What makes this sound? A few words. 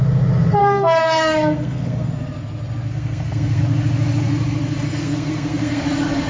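train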